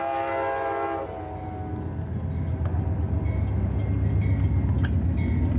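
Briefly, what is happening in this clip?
Amtrak diesel locomotive horn sounding a short blast.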